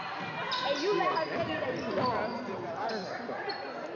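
Basketball being dribbled and sneakers squeaking on a hardwood gym floor, with the sound echoing in the hall. Nearby spectators' voices talking run over it.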